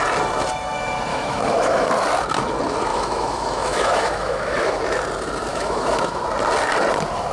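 Skateboard wheels rolling on the smooth concrete of a skatepark bowl. The rolling is broken several times by sharp clacks and scrapes as the board pops and lands and the trucks hit the edges.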